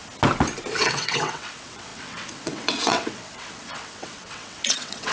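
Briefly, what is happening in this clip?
Water pouring from a glass measuring cup through a plastic funnel into plastic bottles, trickling and dripping in spells.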